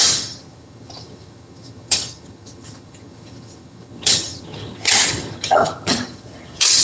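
Sharp plastic snaps and crackles as a plastic toy capsule and its wrapping are pried and peeled open by hand: about seven separate snaps a second or so apart, the last few coming closer together.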